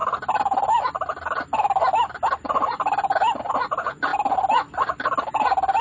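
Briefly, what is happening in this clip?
White-breasted waterhens calling: an unbroken run of rapid, harsh, repeated croaking calls.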